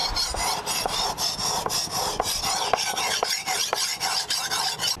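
Steel cleaver blade, forged from leaf spring, rubbed back and forth on a whetstone in rapid scraping strokes, about three to four a second. The sharpening stops abruptly shortly before the end.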